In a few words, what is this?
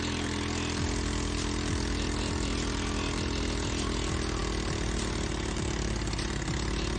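ATV engine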